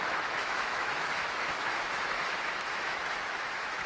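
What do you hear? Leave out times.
Audience applauding.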